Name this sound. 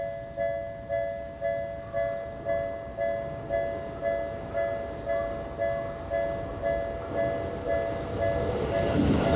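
level crossing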